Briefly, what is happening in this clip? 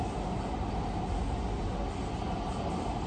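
AnsaldoBreda P2550 light rail car running, heard from the cab: steady rolling noise of wheels on rail as it passes into a tunnel.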